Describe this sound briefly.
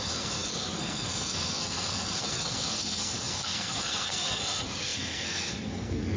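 Oxy-fuel cutting torch hissing steadily as its jet cuts through a flat steel bar.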